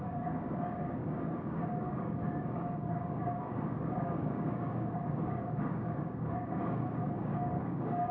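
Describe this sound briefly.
1917 Minneapolis 40-80 tractor's freshly rebuilt engine being rolled over by a flat belt on its belt pulley. The machinery makes a steady running sound with a constant high whine over it.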